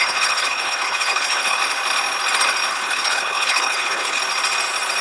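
Metal lathe running steadily, an even mechanical hum with a faint steady high whine.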